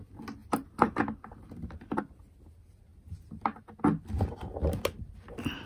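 Scattered light clicks and taps of a power cord's plug being handled and pushed into the socket on the back of a plastic mini fridge, with a short quiet gap about halfway through.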